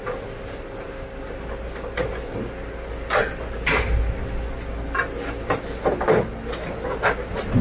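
Hand-handling noises at a split air conditioner indoor unit as its incoming wires are pulled free of the terminal block: scattered clicks, taps and short scrapes of wire and plastic casing, a few louder ones in the middle.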